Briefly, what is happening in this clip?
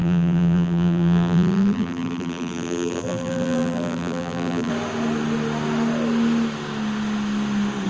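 Pro stock pulling tractor's turbocharged diesel engine at full throttle as it pulls the sled.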